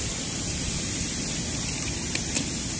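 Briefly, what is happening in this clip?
Steady rush of a fast mountain stream.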